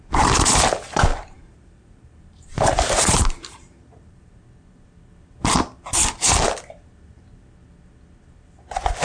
Taurus G2c Fabric Holster
Holstering my 9mm Taurus G2c in a Crosman fabric holster fastened with plastic buckle. Varied speeds. With and without unbuckle clicks. Multi-Purpose. Recorded indoors using a Blue-Yeti microphone. Cleaned in Audacity.
G2C, backpack, pistol, velcro, fabric, glock, drop, holster, belt, slide, equipment, zip, click, firearm, Taurus, gun, inventory, weapon, pick-up, bag, unzip, buckle, inspect